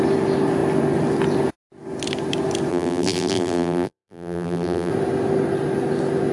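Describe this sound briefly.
Steady mechanical hum of an ice cream roll machine's refrigerated cold plate, its compressor running.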